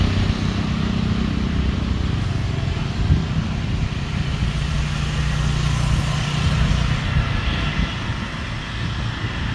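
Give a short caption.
Motor vehicle engines running low and steady, swelling and fading several times as traffic passes.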